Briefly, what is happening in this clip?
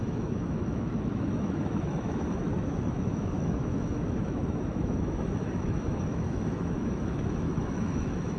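Helicopter running steadily overhead: loud, unchanging rotor and engine noise with a thin high whine.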